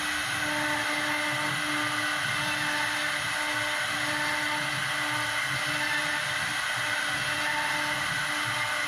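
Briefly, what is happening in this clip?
Air-cooled CNC router spindle running steadily at speed while its bit carves lettering into a wooden cylinder turned on a rotary axis: a constant whine with cutting noise, some tones coming and going as the cut moves.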